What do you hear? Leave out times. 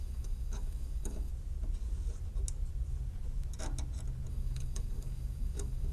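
Scattered small clicks and taps of a tool and wire ends being worked into a plastic terminal block, over a steady low hum.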